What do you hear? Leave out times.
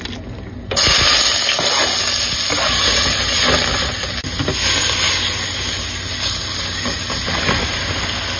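A pot of water bubbling at the boil, with scattered clicks.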